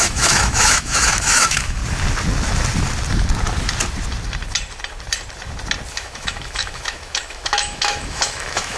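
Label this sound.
hand saw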